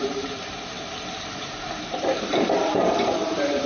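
Onion frying in hot oil in a pan, a steady sizzle, with a spatula stirring and clinking against the pan for about a second, starting some two seconds in.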